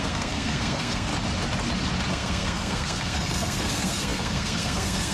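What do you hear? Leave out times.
Passenger express coaches running through the station without stopping.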